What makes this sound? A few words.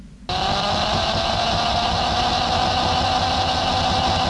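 power drill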